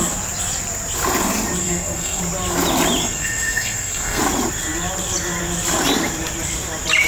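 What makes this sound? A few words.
milking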